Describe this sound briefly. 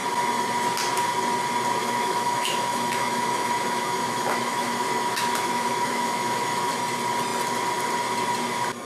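An electric kitchen appliance motor running steadily.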